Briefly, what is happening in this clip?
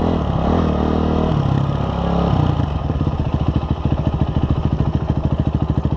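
Honda CRF250X dirt bike's single-cylinder four-stroke engine under way, its pitch climbing and dropping again and again as the rider works the throttle and shifts gears.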